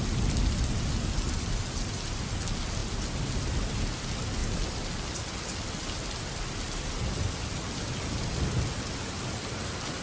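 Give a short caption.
Steady rain with rumbles of thunder.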